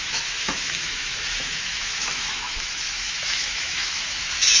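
Stir-fry of tofu cubes, meat and onion sizzling in a nonstick frying pan, an even hiss with a couple of faint clicks. Near the end the sizzling grows louder as the food is stirred.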